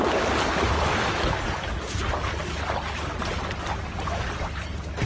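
Pool water splashing and churning as a swimmer kicks through it, loudest at the start and slowly dying away.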